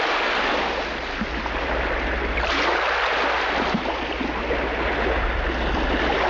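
Sea surf: a steady rush of waves, with one swell growing louder about two and a half seconds in.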